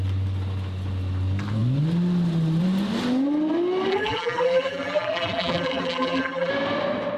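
Lexus LFA's 4.8-litre V10 running low, then accelerating hard from about one and a half seconds in. The engine note climbs steeply to a high pitch, with two brief dips on the way, then holds and fades as the car pulls away.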